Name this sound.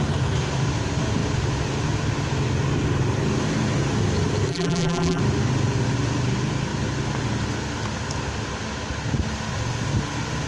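background noise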